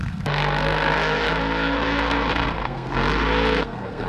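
Formula offroad buggy's engine running hard at high, steady revs as the buggy climbs a steep gravel slope. The engine starts abruptly about half a second in, and its note dips and rises again near three seconds. It cuts off suddenly near the end, and a second buggy's engine comes in climbing in revs.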